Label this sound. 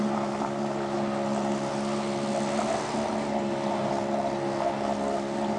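outboard motor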